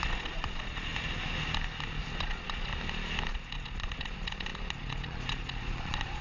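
Dirt bike engine running at road speed, with wind rushing over the microphone and frequent small clicks and buffets.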